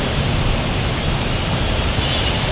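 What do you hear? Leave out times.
Muddy floodwater rushing and churning in a flooded street: a steady, dense noise.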